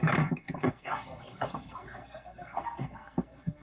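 Plastic knocks and clicks from a Hefty Touch Lid trash can as its lid is pressed down and the can is handled, with the loudest clunk just after the start and smaller taps after it.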